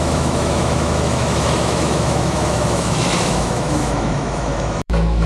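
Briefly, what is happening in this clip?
Heavy equipment engine running under load while working gravel.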